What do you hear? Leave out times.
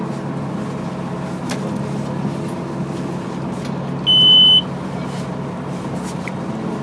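Steady running hum inside a moving public-transport vehicle's cabin.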